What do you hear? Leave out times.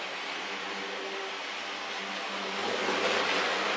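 Mehano HO gauge model Thalys train running on its track.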